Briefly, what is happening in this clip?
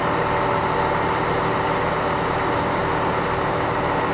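Train sounds at a railway station: a steady hum with a few held tones.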